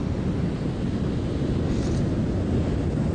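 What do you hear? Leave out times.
Wind buffeting the microphone over the steady rush of ocean surf.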